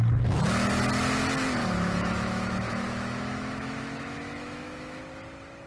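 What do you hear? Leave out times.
Bugatti Chiron's 8.0-litre quad-turbocharged W16 engine firing up with a rev that settles briefly.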